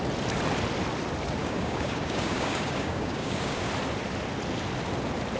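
Sea water rushing and churning around humpback whales lunge-feeding at the surface, their open mouths taking in water. A steady wash of water noise.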